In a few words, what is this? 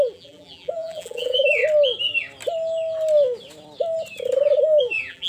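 dove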